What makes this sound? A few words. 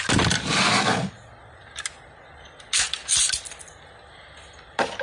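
rifle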